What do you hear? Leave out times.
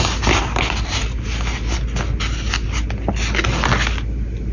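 Paper stickers and planner pages being handled: three scratchy stretches of paper rubbing on paper.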